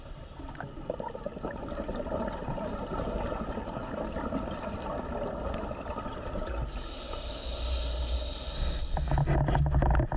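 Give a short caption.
Underwater sound of a scuba diver breathing through a regulator: bubbly, hissing exhalations rush out a few times over a steady low underwater rumble.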